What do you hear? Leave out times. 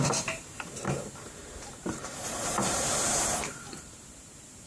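A few soft clicks and knocks.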